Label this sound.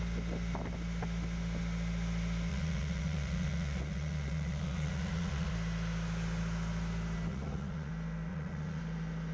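boat engine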